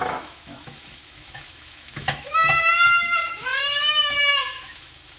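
A wooden spatula scrapes and stirs green beans thoran frying in a wok, over a soft sizzle. About halfway through, two drawn-out high-pitched calls, each about a second long, ring out over it and are the loudest sound.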